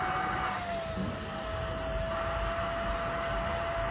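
Shimono SVC1015 handheld vacuum cleaner's 600-watt motor running steadily with a constant whine, under load as its suction draws a column of water up a tall tube. The whine drops slightly in pitch about a second in.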